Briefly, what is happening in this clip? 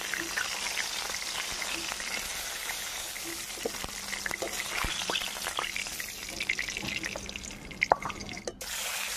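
Tuna steaks coated in salt and turmeric sizzling steadily in hot mustard oil in a steel kadai. A spatula scrapes and knocks against the pan now and then as the pieces are turned and lifted out.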